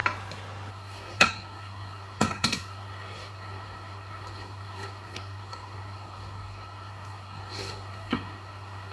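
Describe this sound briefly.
Tableware clinking during a meal.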